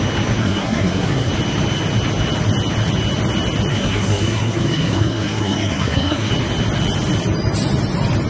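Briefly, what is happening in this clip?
Steady running noise of an NBR/PVC foam insulation sheet production line.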